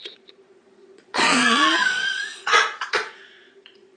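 A person's short loud vocal outburst about a second in, lasting just over a second, then a few short sharp catches of breath or sound.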